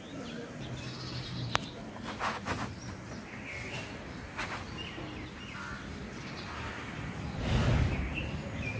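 Outdoor ambience with scattered short bird chirps. There is a sharp click about one and a half seconds in, and a brief rush of noise near the end.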